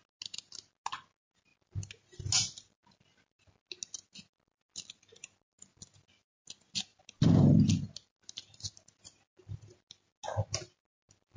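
Kitchen scissors snipping thin paper amid faint clicks and rustles of paper being handled and folded. A loud thump about seven seconds in, as the scissors are set down on the table, is the loudest sound.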